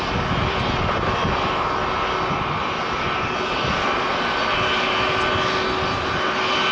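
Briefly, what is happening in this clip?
Boeing 747 jet engines at takeoff thrust, rising to a loud roar with a whine that falls in pitch as the jet climbs away.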